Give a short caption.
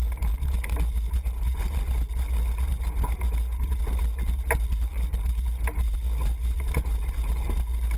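Steady low rumble of wind buffeting and road vibration on a bicycle-mounted camera's microphone as the bike climbs a gravel road, with scattered small clicks over it.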